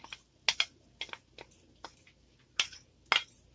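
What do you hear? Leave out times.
Wooden spatula knocking and scraping against a plate while chopped ginger is pushed off it into a frying pan: a series of sharp, irregular taps.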